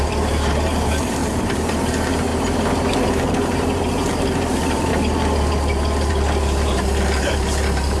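Vehicle engine running steadily at low speed in a convoy of WWII jeeps, heard from on board a moving vehicle: an even low drone.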